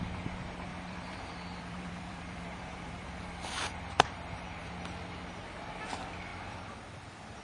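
A martial artist's form movements over a steady low hum. About four seconds in there is a short rush of noise, then one sharp smack, the loudest sound, and a fainter swish about two seconds later.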